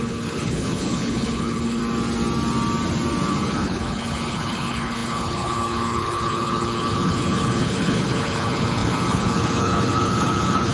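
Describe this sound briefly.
The hydraulic power unit of a large scrap metal baling press running steadily: the electric motor and pump give a continuous hum with several held tones.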